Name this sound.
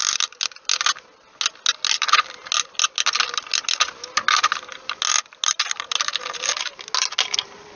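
hand saw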